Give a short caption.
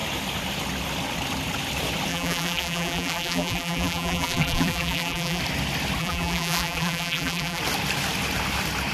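Small woodland stream trickling and flowing steadily over rocks.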